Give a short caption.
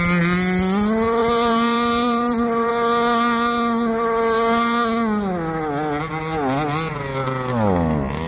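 36cc two-stroke petrol engine of a large-scale RC buggy running at high revs, its pitch rising and falling as the throttle is worked.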